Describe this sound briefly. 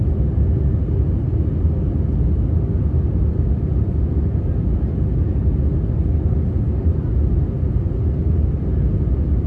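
Steady low rumble inside the cabin of an Airbus A320-232 in descent: airflow and the IAE V2500 engines, heard from a window seat.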